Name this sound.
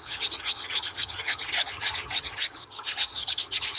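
sandpaper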